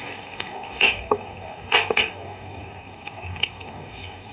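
A few light, sharp clicks and taps, the strongest about one and two seconds in, as a tin of condensed milk is handled and tipped to pour into a glass with a spoon in it.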